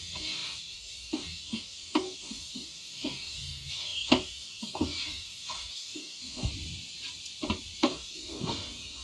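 Hands kneading wheat-flour dough in a stainless steel bowl: irregular soft squelches and light knocks against the bowl, over a steady faint hiss.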